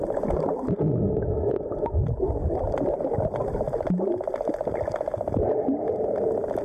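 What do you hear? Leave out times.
Muffled underwater sound picked up by a submerged camera: a steady hum of moving water with bubbling and gurgling, faint crackling, and low bumps now and then.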